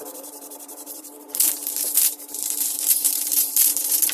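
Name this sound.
spray can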